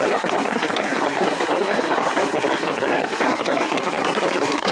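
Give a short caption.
Wind buffeting the microphone over steady road noise from a car being driven, the gusts coming as irregular thumps and rushes.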